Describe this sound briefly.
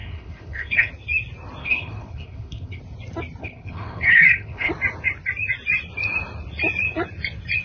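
Ducks calling: many short, repeated calls that come in quick runs, some bending up and down in pitch, over a low steady rumble.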